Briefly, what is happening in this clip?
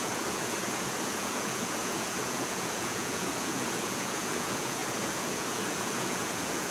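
Steady rushing of water that does not change, with a thin, constant high tone above it.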